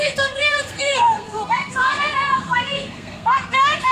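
High-pitched raised voice of a street-play performer crying out in long, wavering calls, without clear words.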